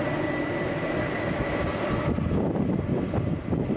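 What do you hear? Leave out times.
Air Canada Rouge Boeing 767's jet engines running at taxi power: a steady roar with several high whine tones that shift in pitch a few times.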